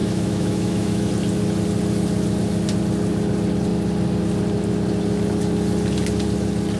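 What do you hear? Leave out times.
Fishing boat's engine running steadily, a constant low hum.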